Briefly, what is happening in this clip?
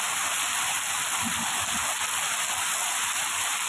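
Heavy rain mixed with hail falling on trees and grass, a steady hiss.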